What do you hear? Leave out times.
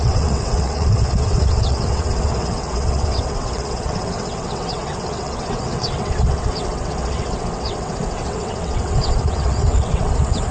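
Chorus of singing insects: a steady, high-pitched pulsing trill throughout.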